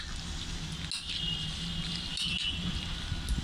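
A metal spoon clinking against a ceramic bowl while stirring chopped fruit salad: about four sharp clinks, the last two close together.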